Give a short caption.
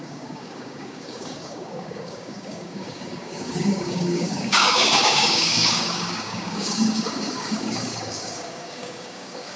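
Water rushing and splashing as a Honda Fit hatchback rolls out across wet pavement, with several louder surges of splashing noise over a steady background.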